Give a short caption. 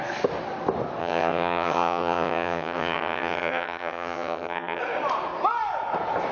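Pro wrestlers grappling and striking in the ring.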